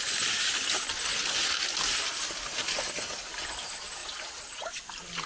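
Water trickling and splashing around a small canoe moving along a stream, with scattered light clicks.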